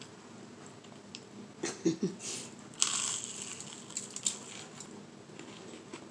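A bite into crisp buttered and sugared toast: a short, loud crunch about three seconds in, followed by a few crackly crunches and clicks as it is chewed.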